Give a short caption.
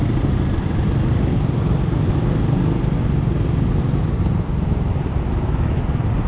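Yamaha motor scooter engine running at low speed in slow traffic, a steady low rumble with road noise.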